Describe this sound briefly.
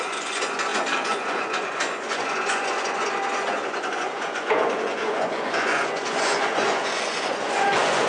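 CN freight train's railcars rolling past, a steady rumble with wheels clattering over rail joints.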